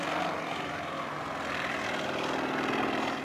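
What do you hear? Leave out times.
Piston engine and propeller of a small aerobatic monoplane flying a smoke-trailing display.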